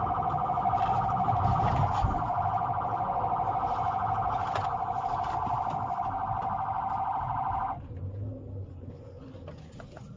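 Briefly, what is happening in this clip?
Police car siren sounding in a fast, even warble, heard from inside the patrol car over engine and road rumble.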